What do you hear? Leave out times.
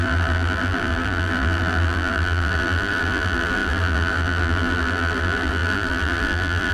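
Light turbine helicopter in flight, heard from inside the cockpit: a steady high turbine whine over a constant low rotor and engine rumble.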